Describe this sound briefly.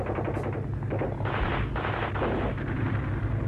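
Battle gunfire.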